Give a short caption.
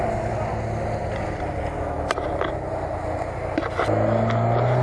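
Lada Niva engines pulling up muddy slopes, the engine note rising and falling with the throttle and changing between shots.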